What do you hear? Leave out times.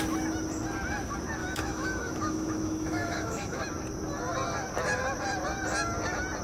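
Geese honking and chattering.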